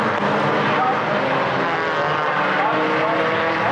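Several four-cylinder stock car engines racing together at high revs, a loud, steady drone with engine pitches sliding up and down as the cars pass.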